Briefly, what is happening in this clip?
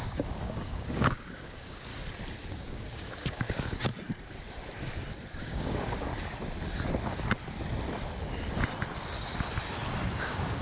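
Wind buffeting the action camera's microphone over waves washing against jetty rocks, a loud, gusting rumble. A few sharp knocks come through now and then.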